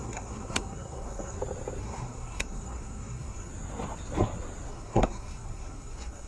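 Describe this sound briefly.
Steady high-pitched insect drone over a low background rumble.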